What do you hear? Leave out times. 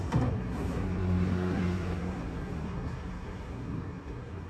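Background ambience of a small eatery.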